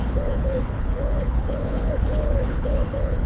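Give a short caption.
A pigeon cooing: a long, steady run of short, evenly spaced coos.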